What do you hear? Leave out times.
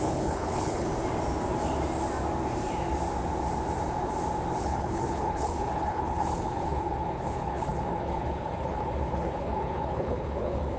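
SMRT C151 metro train running in a tunnel, heard inside the carriage.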